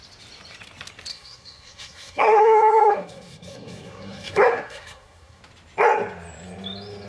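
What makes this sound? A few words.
dog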